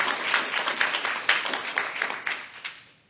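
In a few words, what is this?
applause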